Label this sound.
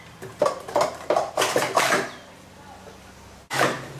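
stacking cups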